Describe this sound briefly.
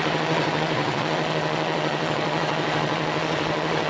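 CNC point-to-point drilling machine running: a steady mechanical hum with several held tones.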